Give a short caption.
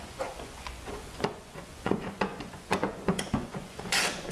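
Screwdriver backing a screw out of a plastic car tail light housing.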